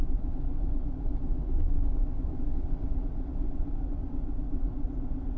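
Steady low rumble of a car driving, engine and tyre noise heard from inside the cabin, with a steady hum running under it. A loud low thump right at the start and a smaller one about two seconds in.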